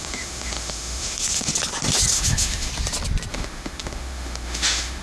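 Handling noise: scattered clicks, knocks and rustles, with a few sharper knocks between about one and a half and two and a half seconds in.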